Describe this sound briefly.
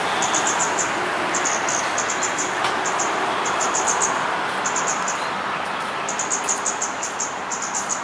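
Male scarlet-backed flowerpecker calling.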